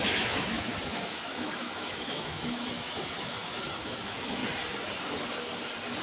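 Steady mechanical noise with a thin, high whine running through it, and a short thump right at the start.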